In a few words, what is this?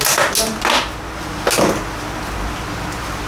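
plastic bag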